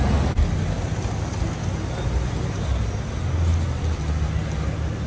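Road traffic in a town street: motor vehicles running past with an uneven low rumble.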